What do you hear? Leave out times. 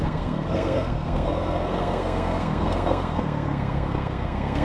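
Dirt bike engine at race pace, heard close from the bike itself, its pitch repeatedly rising and falling as the throttle opens and closes over the course.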